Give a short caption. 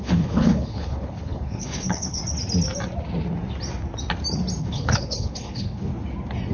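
Birds chirping in short clusters a few times, over soft low grunts and scuffles from two dogs play-wrestling on grass.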